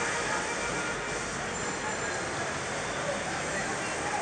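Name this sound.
vehicle horn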